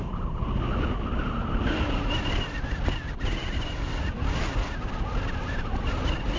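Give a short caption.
Wind buffeting a roof-mounted camera's microphone over the road noise of a moving car.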